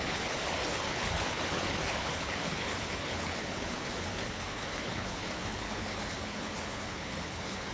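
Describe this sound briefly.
Floodwater rushing, a steady wash of noise with a low rumble.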